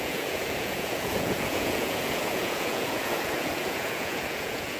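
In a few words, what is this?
ocean surf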